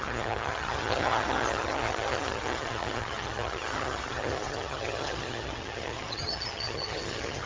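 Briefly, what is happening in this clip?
Steady rush of river water pouring through the channel beside a Thames lock.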